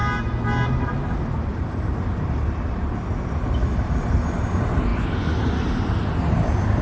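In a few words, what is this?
vehicle horn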